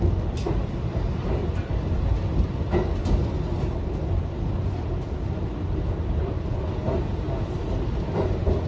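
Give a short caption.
R62A subway train running on the rails: a steady, dense low rumble of wheels and running gear with a few scattered sharp clicks from the track.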